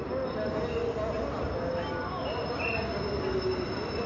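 JR DD51 diesel locomotive hauling a sleeper train slowly along a station platform: a steady engine and rolling noise, with short high squeaks now and then and a crowd talking.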